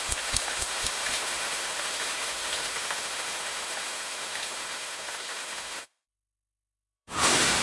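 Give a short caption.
Steady rain falling.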